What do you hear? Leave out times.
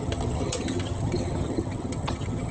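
A few light clicks and taps of plastic model-kit parts being handled and fitted together.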